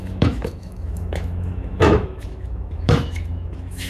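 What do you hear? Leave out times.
Basketball thudding on a concrete pad during shooting practice, about a dozen separate bounces at uneven intervals, over a low steady hum.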